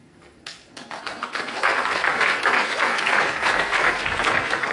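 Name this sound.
audience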